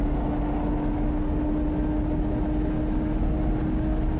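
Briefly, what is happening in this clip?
Lamborghini Gallardo Superleggera's V10 with LOC aftermarket exhaust cruising ahead, heard from a following car: a steady engine drone over road and tyre noise.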